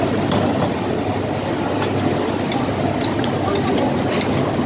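Steady background hiss with a sharp metal clink about half a second in and a few lighter clinks later: steel tongs and a wire noodle strainer knocking against a stainless stockpot of hot water.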